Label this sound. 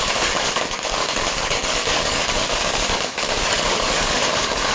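firecrackers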